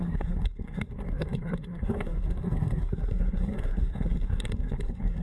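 Mountain bike riding over a rocky dirt trail: a steady low rumble with many sharp knocks and rattles from the rough ground.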